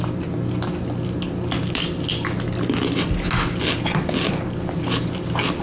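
Close-miked chewing of a crunchy sushi roll: irregular crunches and wet mouth smacks, the loudest about two and three and a half seconds in, over a low steady hum.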